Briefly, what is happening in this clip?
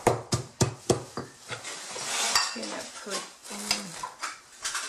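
Stone pestle pounding chillies and garlic in a stone mortar for a Thai chili sauce.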